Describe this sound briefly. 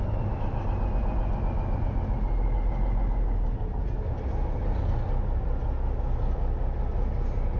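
A 1971 Peterbilt 359 semi truck's diesel engine, heard from inside the cab as it pulls through the gears.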